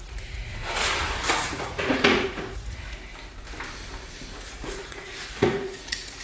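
Top piston ring being worked off an engine piston by hand: faint scraping and small metallic clicks of the ring against the piston, with a sharper click about five and a half seconds in.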